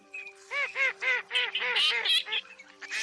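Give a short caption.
A dense chorus of waterfowl calls from a bird-trapping lure track mixing Eurasian coot, wild duck, teal and lesser whistling duck: many short calls overlapping without a break. Some steady low held tones run beneath.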